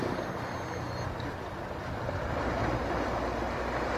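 Boat outboard motor running steadily and fairly faint as the boat moves off, under a steady hiss of water and wind.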